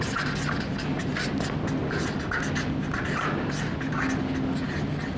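Marker pen writing on flip-chart paper: a quick series of short strokes, several a second, as letters are written.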